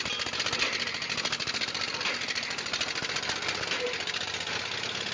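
Stationary diesel engine running with a rapid, even knocking beat, powering a water-well boring rig.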